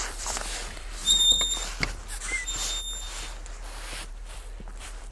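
Three high, steady whistle-like tones, each about half a second long: one at the start, one a second in and a fainter one about two and a half seconds in. Under them are faint footsteps.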